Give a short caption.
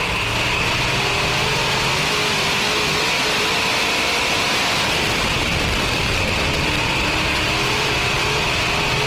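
Dirt-track race car engine running at racing speed, heard very loud from inside the cockpit.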